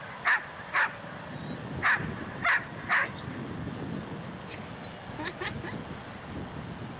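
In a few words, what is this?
dog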